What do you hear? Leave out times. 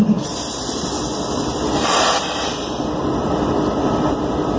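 Diesel-electric freight locomotives idling while the train stands stopped.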